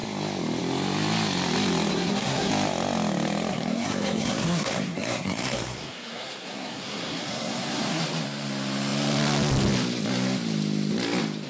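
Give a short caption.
Quad (ATV) engine revving hard, its pitch rising and falling again and again with the throttle as it rides a dirt trail.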